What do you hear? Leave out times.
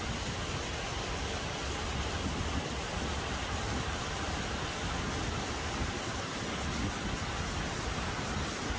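McArthur-Burney Falls pouring into its plunge pool: a loud, steady rush of falling water.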